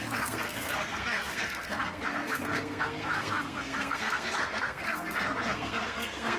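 A flock of laying ducks quacking continuously, with many short calls overlapping one another.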